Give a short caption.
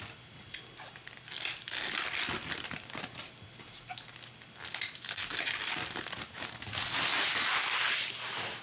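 Foil wrappers of Topps baseball card packs being torn open and crinkled, with the cards handled and stacked.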